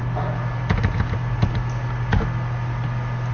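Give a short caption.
A few sharp, separate clicks of computer keys and a mouse as a material name is typed in.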